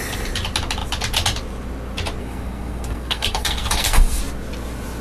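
Typing on a computer keyboard: short runs of key clicks with pauses between, the heaviest stroke a little after four seconds in.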